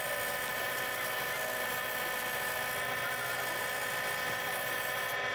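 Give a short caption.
Wood lathe motor running with a steady whine while sandpaper is held against the spinning wooden spindle, the sanding hiss dropping away briefly a few times as the paper is lifted.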